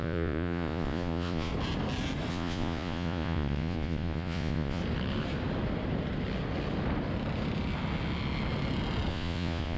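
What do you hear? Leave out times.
Dirt bike engine running at road speed, heard through heavy wind noise on the microphone, with the engines of nearby quads and dirt bikes revving up and down around it.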